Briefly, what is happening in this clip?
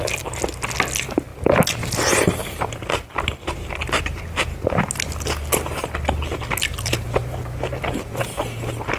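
A person eating close to the microphone, chewing and biting mouthfuls of rice, pork sausage and vegetables eaten by hand, with many short clicks throughout.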